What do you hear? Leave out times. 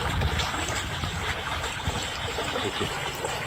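Water running steadily through a small channel, churning white where it flows.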